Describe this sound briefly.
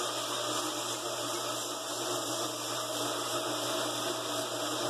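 Electric floor buffer running steadily: a constant motor hum under an even hiss.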